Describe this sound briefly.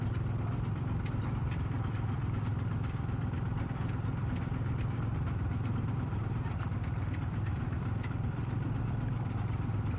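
Kubota RT-120 Plus single-cylinder diesel engine of a two-wheel tractor running steadily while towing a loaded rice trailer, with scattered clicks and rattles from the trailer on the dirt road.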